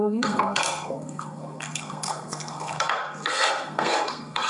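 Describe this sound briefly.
Utensils scraping and clinking on plates and a beef marrow bone during eating.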